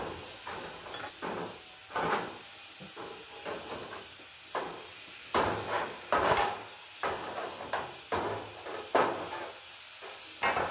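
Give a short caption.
Thin steel sheet being handled and knocked: irregular metallic clanks and wobbling rattles, sometimes several in quick succession.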